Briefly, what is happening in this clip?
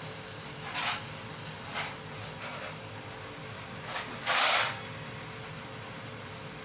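Leftover water drops in an empty metal pot heating on a gas burner, hissing and spitting off in a few short bursts.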